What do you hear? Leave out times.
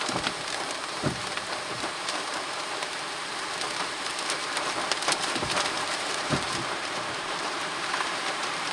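Rain falling on a car's roof and windscreen, heard from inside the car: a steady hiss with scattered sharp hits of single drops.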